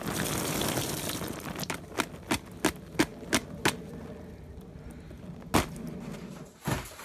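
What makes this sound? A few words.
pool water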